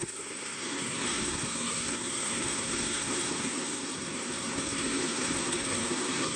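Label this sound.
hair dryer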